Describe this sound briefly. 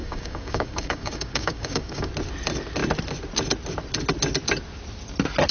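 Small metallic clicks and scrapes of a number three Phillips screwdriver working a screw out of a steering-wheel hub.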